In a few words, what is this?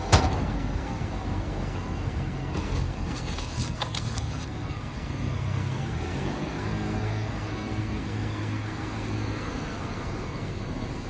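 traffic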